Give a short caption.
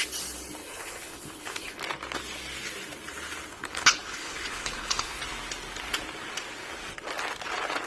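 A plastic zip-top bag of coloured foam being squeezed and handled: plastic crinkling and foam squishing, growing gradually louder.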